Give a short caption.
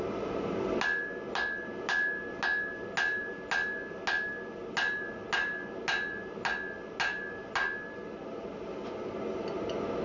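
Hand hammer striking a red-hot block of wrought iron on an anvil, each blow ringing out briefly from the anvil.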